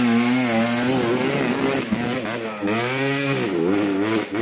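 Dirt bike engine revving on a hill-climb attempt: held at a steady pitch for about two seconds, then dropping off and rising again in two shorter revs.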